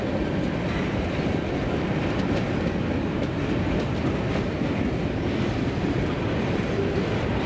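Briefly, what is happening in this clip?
Freight cars (covered hoppers, tank cars and boxcars) rolling past at steady speed: a continuous rumble of steel wheels on the rails.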